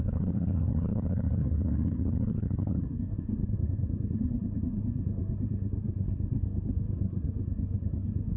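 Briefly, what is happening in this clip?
Triumph Scrambler 1200 XC's 1200 cc parallel-twin engine heard from the rider's seat.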